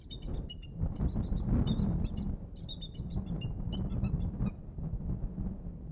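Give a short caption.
Bald eagles calling in two bouts of quick, high, piping chittering notes, over a steady low rumble of wind on the microphone.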